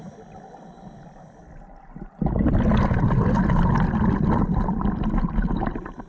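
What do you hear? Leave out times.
Scuba diver breathing underwater through a regulator.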